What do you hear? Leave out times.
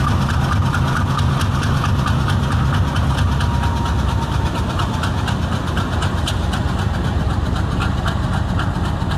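RGE-20 diesel-electric locomotive running with a heavy low engine rumble as it pulls its train slowly out of the station.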